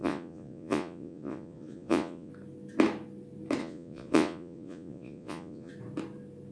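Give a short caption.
Close-up crunching and chewing of dry, powdery white edible clay (Jasmin) as bites are taken and ground between the teeth. The sharp crunches come in two bursts of about a dozen each, with softer chewing between them.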